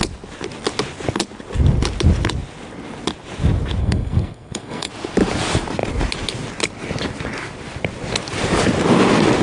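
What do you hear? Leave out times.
Rustling and knocking of gear being handled and packed into a plastic pulk sled.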